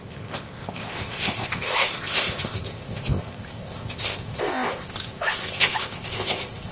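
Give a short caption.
Soft rustling and scraping of gloved hands pressing loose soil around a transplanted tomato seedling.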